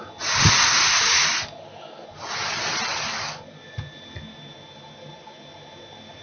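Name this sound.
air blast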